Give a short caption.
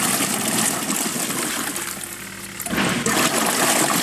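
Water being poured into the plastic tub of a small washing machine, splashing steadily in several long pours with short breaks.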